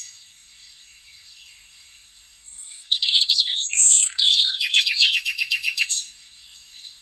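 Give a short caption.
A small songbird singing in separate phrases of quick chirps and fast, even trills.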